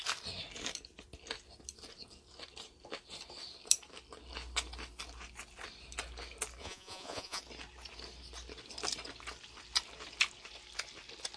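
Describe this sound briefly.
Spicy stir-fried pork with vegetables sizzling on a griddle pan.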